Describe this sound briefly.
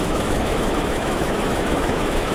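Wind buffeting the microphone, a heavy rumble, over the steady wash of surf breaking on the beach.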